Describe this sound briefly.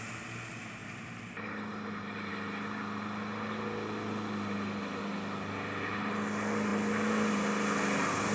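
A 4x4 SUV's engine running steadily as it drives through shallow water, with the hiss of water splashing and spraying from its wheels.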